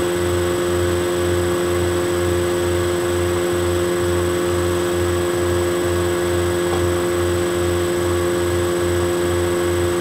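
Steady electrical hum with a low throb that pulses about twice a second.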